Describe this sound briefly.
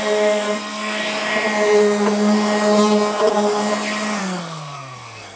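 Random orbital sander running steadily against a painted cabinet door, a quick scuff-sanding pass.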